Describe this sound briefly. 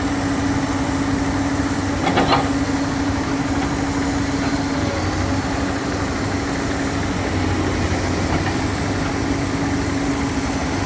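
Komatsu PC210 hydraulic excavator's diesel engine running steadily with a held hum while its bucket pushes a steel sheet pile into the mud. Sharp knocks come through it.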